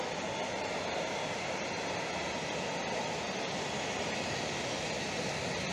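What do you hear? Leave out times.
Freight train of open coal wagons rolling past close by: a steady, continuous noise of steel wheels running on the rails.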